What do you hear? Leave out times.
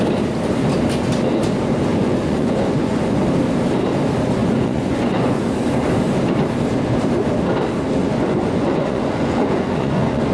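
Inside a JR Kyushu KiHa 200 diesel railcar running steadily along the line: a continuous rumble of the car and its wheels on the rails, with occasional faint clicks as the wheels cross rail joints.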